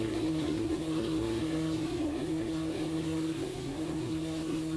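Motorboat's engine running steadily at speed: a constant drone with a strong steady hum, over the rush of water and wind.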